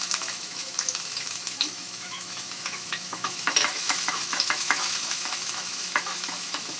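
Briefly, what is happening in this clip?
Chopped onions and green chillies dropped into hot oil in a black kadai.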